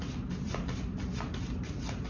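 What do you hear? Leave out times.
A deck of 32 playing cards being shuffled by hand: a fast, steady patter of small card flicks and slaps.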